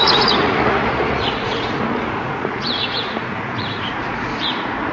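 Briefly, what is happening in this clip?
Songbirds chirping.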